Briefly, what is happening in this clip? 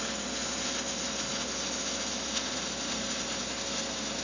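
Stick welding arc from a 7018 electrode at about 110 amps: a steady, even crackle as the rod burns and is dragged along the bead.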